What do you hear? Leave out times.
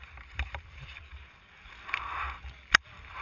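Uneven low rumble and buffeting with scattered sharp knocks and clicks, typical of wind and handling noise on a hand-carried action camera's microphone.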